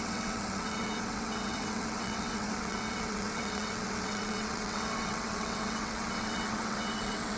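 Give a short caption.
A Hitachi hydraulic excavator's diesel engine runs steadily as it works.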